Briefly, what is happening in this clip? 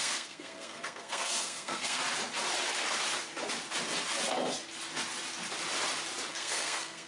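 Rummaging through a cupboard full of stored shopping bags: irregular bursts of bag rustling and handling, with a few knocks of items and the cupboard.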